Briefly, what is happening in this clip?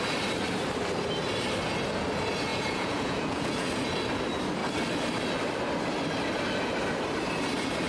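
Norfolk Southern freight train of flatcars loaded with trash containers rolling steadily past. The wheels make a continuous rumble on the rails, with clickety-clack at the rail joints and a faint high wheel squeal.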